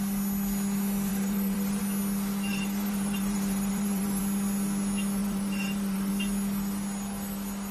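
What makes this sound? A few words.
milling machine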